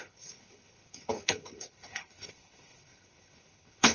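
Nail clippers snipping plastic model-kit parts off a sprue: a sharp snap right at the start and another about four seconds in, with softer clicks and handling noises in between.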